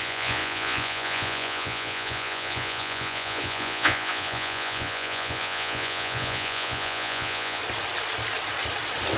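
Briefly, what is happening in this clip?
Mutton pieces frying in hot oil in a nonstick kadhai, a steady sizzling hiss, with two sharp knocks along the way.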